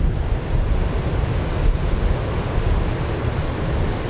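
Strong storm wind from an approaching hurricane buffeting the microphone over rough, whitecapped surf: a loud, steady rush, heaviest in the low end.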